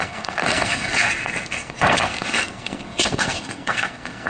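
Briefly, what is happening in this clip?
Paper pages of a printed instruction booklet rustling as they are turned by hand. There is a run of brief swishes and crinkles.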